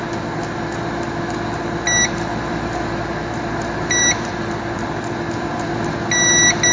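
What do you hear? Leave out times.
Uni-T UT210E clamp meter's continuity buzzer beeping as its test probe tips are touched together.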